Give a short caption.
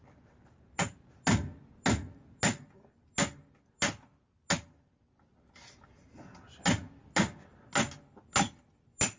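Hatchet splitting firewood into kindling.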